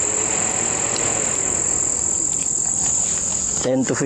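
Crickets chirping in a steady, unbroken high trill over a soft background hiss. A man starts speaking near the end.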